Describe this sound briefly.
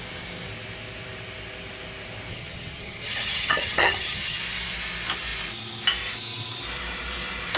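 Steady hissing machine-shop noise that jumps in level at several cuts, with scattered metallic clicks and knocks as steel machine vises and a dial indicator are handled on a CNC mill table.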